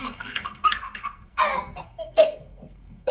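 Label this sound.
baby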